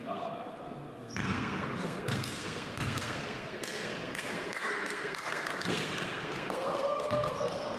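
A basketball bounced several times on a sports hall floor, sharp knocks about every half second that echo in the hall, under players' voices.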